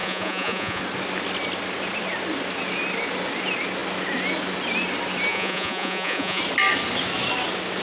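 Birds chirping in short, curving calls over a steady low hum and hiss. One sharp knock comes about six and a half seconds in.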